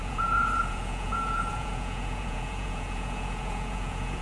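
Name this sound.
backup alarm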